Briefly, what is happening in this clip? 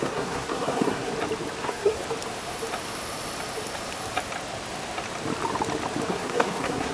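Scuba diver breathing underwater through a regulator: a short hiss on each inhale.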